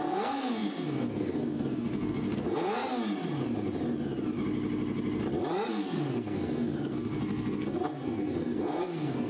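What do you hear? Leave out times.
A 2001 Yamaha R6's carbureted inline-four engine idles, blipped with the throttle about a dozen times. Each blip is a quick rev that rises and falls back to idle. The engine is running on freshly cleaned carburetors.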